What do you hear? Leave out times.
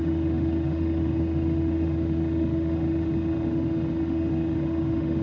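Steady cabin noise inside a Boeing 737-800: an unchanging drone with one clear, steady mid-pitched tone over it.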